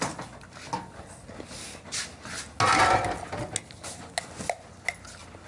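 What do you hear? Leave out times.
Kitchen clatter: dishes, utensils and containers knocked and set down on a counter, in a run of scattered sharp clicks and knocks.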